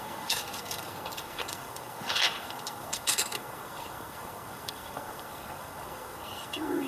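Scattered sharp clicks and knocks from a tape measure being worked at a van's rear door and bumper, the loudest about two seconds in and a quick cluster about a second later.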